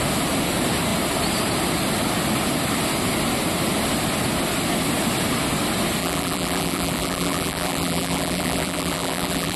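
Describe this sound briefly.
Loud, steady rush of muddy floodwater churning over rapids: a stream overflowing its banks after heavy rain.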